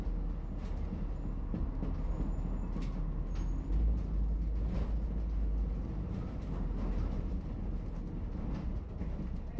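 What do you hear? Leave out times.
Inside an ADL Enviro400H MMC hybrid double-decker bus on the move: a steady low drivetrain rumble with scattered rattles from the cabin.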